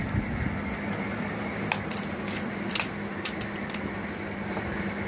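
Steady whooshing noise of a running fan, with a constant low hum under it. A few light clicks and taps come through here and there.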